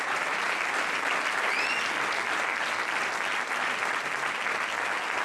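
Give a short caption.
Concert audience applauding, a steady, dense clapping that holds at the same level throughout.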